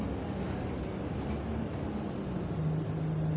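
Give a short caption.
Bus engine running, heard inside the passenger saloon by the rear doors as the bus moves off.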